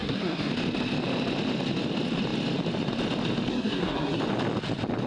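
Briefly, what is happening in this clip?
Vehicle engine running while driving along a street, with road and wind noise.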